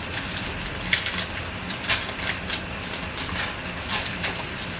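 Foil wrapper of a Panini Prizm Draft Picks football card pack crinkling and crackling as it is torn open by hand, in an irregular run of sharp crackles.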